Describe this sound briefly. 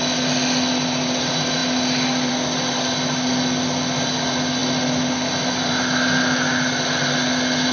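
CNC wood-turning lathe running steadily, its spinning bowl blank being hollowed out by a turning tool, with a constant hum under the noise of the wood being cut.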